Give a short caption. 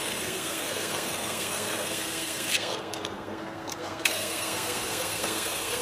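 Assembly tools fastening the bolts of an engine flywheel: mechanical ratcheting over a steady hiss of factory noise, with a few sharp clicks.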